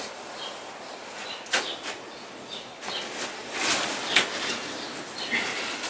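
Manure fork and scoop mucking out a horse stall: the fork rustles and scrapes through crumbly straw-pellet bedding, with a few sharp clacks of the fork against the scoop.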